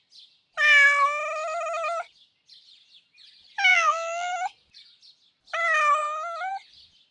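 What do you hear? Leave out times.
Ginger cat meowing in a begging, whining way.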